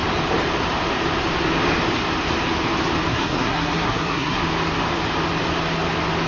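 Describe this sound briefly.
JR Central 313-series electric motor car running at speed, heard from inside the passenger cabin: a steady rumble of wheels on rail with a steady motor hum.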